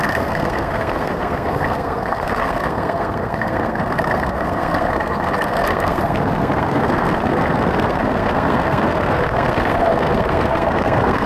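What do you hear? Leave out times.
Trek 4900 mountain bike rolling fast over a gravel forest road: a steady rough crunch of tyres on gravel with the bike's rattle, and scattered sharp clicks and knocks over bumps.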